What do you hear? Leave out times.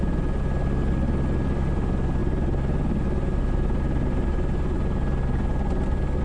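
Airbus H125 (AS350 B3) helicopter running steadily, heard from inside the cockpit: a deep rotor and engine hum with a steady high turbine whine over it.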